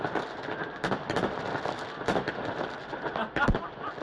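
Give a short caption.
Many fireworks going off at once: a dense, unbroken crackle of pops and bangs.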